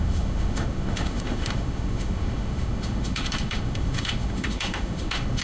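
A run of small sharp clicks and taps of metal tools and parts being handled, thickest in the second half, with one louder tap about four and a half seconds in, over the steady low hum of an air conditioner.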